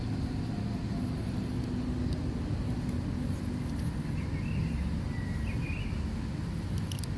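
Steady low rumble of distant engine noise, with a few sharp clicks near the end from the hand-held camera's lens mechanism.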